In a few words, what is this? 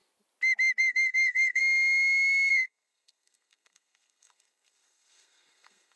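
whistle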